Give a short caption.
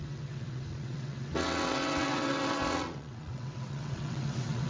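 BNSF diesel freight locomotives approaching and passing, their engines rumbling louder as they near.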